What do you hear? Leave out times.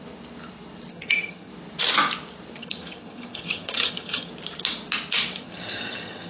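Snow crab legs being cracked and their shells snapped apart by hand close to the microphone.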